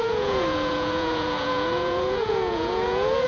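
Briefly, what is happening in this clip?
Walkera Rodeo FPV racing quadcopter's motors and propellers whining in flight. Several close pitches rise and fall together with throttle changes, dipping sharply again and again.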